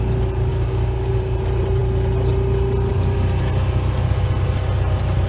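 Honda side-by-side (UTV) engine running steadily as the vehicle drives along a dirt farm track, heard from the driver's seat. The engine note shifts slightly about three seconds in.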